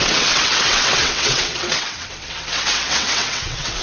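Crumpled packing paper crinkling and rustling as it is pulled out of a cardboard box. The crackling is dense and loud for about two seconds, then drops to quieter handling.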